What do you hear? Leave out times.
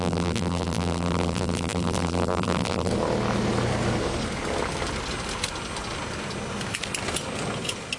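Twin piston engines and propellers of a Britten-Norman BN-2 Islander, heard from inside the cabin, running steadily on the ground.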